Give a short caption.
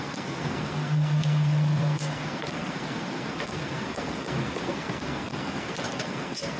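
Small ratchet wrench clicking in scattered clicks.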